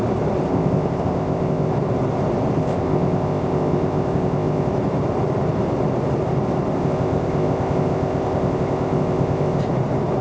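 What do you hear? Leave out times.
Jet airliner cabin noise in flight: the steady, even drone of the engines and the air rushing past the fuselage, heard from inside the cabin.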